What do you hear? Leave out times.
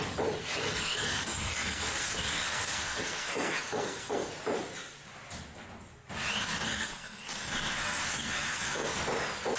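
Electric drill driving screws through ceiling board into a metal ceiling frame, in repeated short runs.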